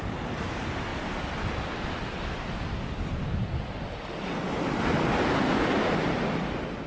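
Small surf waves breaking and washing up on a sandy beach, with wind buffeting the microphone. A wave swells louder about five seconds in, and the sound fades out near the end.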